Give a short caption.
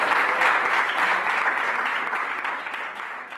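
Small audience applauding.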